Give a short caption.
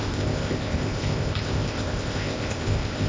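Steady sound of running, pouring water with a low steady hum under it.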